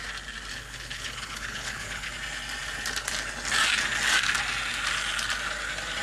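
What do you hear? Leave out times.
Motorized plastic toy car race track running: a small geared motor whirs and clicks steadily as it carries the toy cars around.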